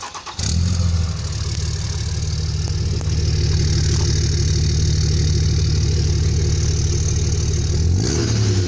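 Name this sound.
diesel engine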